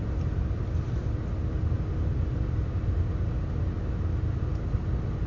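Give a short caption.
A steady low rumble with a faint constant hum, with no distinct events.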